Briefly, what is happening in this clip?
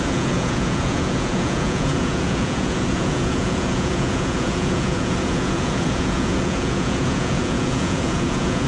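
Steady rush of air streaming over an engineless Schweizer SGS 2-32 sailplane in gliding flight, an even wind noise heaviest in the low end with no engine sound.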